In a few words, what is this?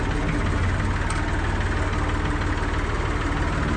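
tractor engine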